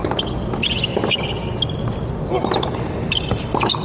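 Tennis rally on a hard court: a series of sharp racket-on-ball hits and ball bounces, with short shoe squeaks on the court surface between them.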